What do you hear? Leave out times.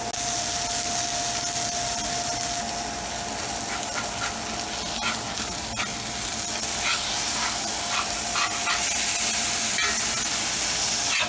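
Ground-beef smash burger patty sizzling in a smoking-hot cast iron skillet with a steady hiss, right after being pressed flat with a metal spatula.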